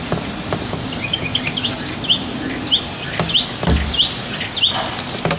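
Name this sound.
bird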